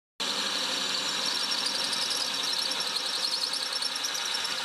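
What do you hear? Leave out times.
Cordless drill spinning a diamond hole saw through wall tile, a steady grinding whine.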